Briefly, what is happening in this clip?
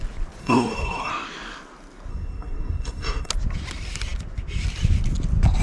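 Water sloshing and knocking against a plastic kayak hull, heard as a low, uneven rumble, with a few light clicks.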